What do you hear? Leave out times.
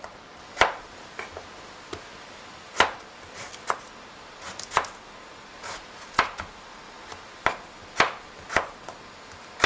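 Kitchen knife slicing a raw peeled potato into french-fry strips, the blade knocking on the cutting board in irregular strokes, some single and some in quick clusters.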